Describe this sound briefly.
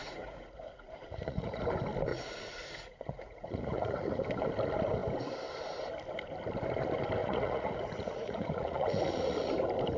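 Underwater sound through an action camera's waterproof housing.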